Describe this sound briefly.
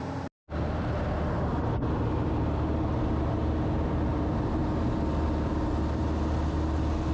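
Small single-engine bush plane in flight, heard from inside the cabin: a loud, steady engine and propeller drone.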